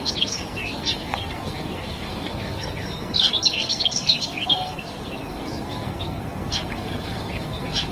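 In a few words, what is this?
songbird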